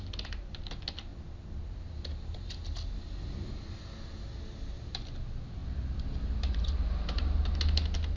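Computer keyboard typing: keystrokes come in short runs with pauses between them, over a steady low hum.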